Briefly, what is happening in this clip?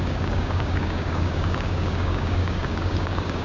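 Steady rain falling on the river's surface, a continuous hiss scattered with the faint ticks of single drops.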